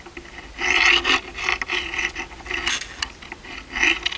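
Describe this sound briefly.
Fir branches and dry brush rustling and scraping as hands push through them, in irregular bursts with sharp snapping clicks.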